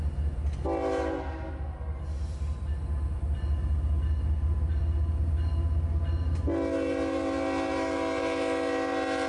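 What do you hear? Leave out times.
A freight train passing: the diesel locomotives' deep engine rumble.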